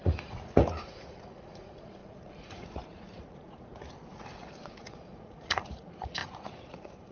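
Spatula stirring chopped Snickers bars into a thick cream-cheese cheesecake filling in a glass bowl: faint wet scraping, with a few short sharp clicks of the spatula against the bowl, the loudest about half a second in and about five seconds in.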